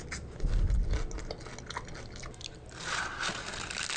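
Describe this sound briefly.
Close-miked crunching and chewing of crisp deep-fried puri with chana masala, with many sharp crackles and mouth sounds.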